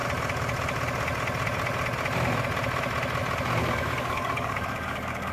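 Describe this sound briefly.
Caterpillar 3208 V8 diesel engine.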